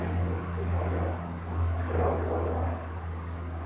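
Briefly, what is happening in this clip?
Saab 340's twin General Electric CT7 turboprop engines and propellers droning as the airliner climbs out after takeoff: a steady low hum under a rushing noise that swells and fades several times.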